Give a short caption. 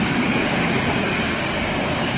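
Airbus A321's CFM56 turbofan engines at low taxi thrust: a steady high whine over a low rumble.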